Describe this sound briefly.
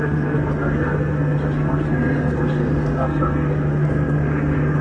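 Steady in-flight drone of an Airbus A320 cabin, a constant low hum from the engines and airflow, with faint murmuring voices of passengers underneath.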